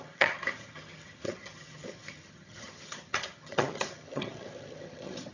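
Handling noises: several separate knocks and clicks spread over a few seconds, as of a plastic cup and other small objects being picked up and set down.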